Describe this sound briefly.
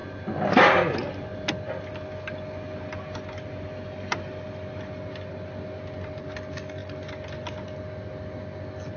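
Renault 1.5 dCi four-cylinder diesel engine running at a steady idle with its cam cover off: a steady mechanical hum with light clatter from the exposed valve gear.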